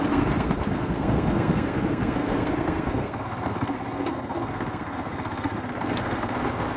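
Royal Enfield Himalayan's 411 cc single-cylinder engine running while the bike is ridden over a rough dirt trail. It eases off slightly about three seconds in, with a couple of sharp clicks later on.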